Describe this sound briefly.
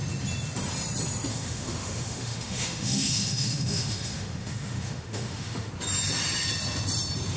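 Double-stack intermodal well cars rolling past close by: a steady low rumble of wheels on rail.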